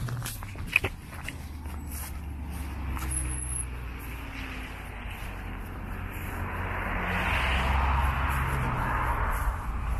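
Road traffic with a low rumble throughout and tyre noise swelling over the last few seconds as a vehicle passes, with a few footsteps through grass early on.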